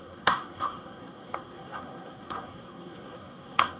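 Knife cutting button mushrooms on a cutting board: about seven light, irregularly spaced taps as the blade goes through and meets the board, the loudest about half a second in and near the end.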